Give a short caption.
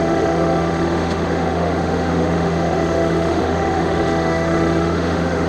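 John Deere 1025R subcompact tractor's three-cylinder diesel running steadily under load while the front loader pushes into a brush pile. Branches crack and splinter.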